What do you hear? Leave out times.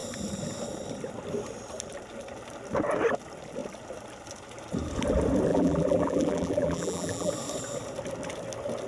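Scuba breathing heard underwater.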